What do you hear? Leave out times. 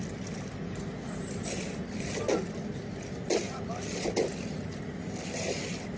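A car engine running steadily as a low hum. Five short sharp sounds rise over it.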